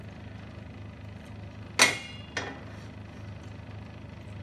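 A flat tawa pan set down onto a gas stove's metal pan support: one loud ringing metallic clank about two seconds in and a smaller clank just after, over a steady low hum.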